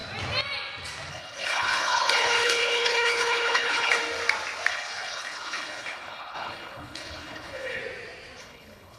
ratingen west, sportzentrum, hallenhandball
project: social ambiences/ listen to the people - in & outdoor nearfield recordings